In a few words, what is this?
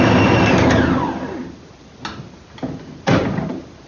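food processor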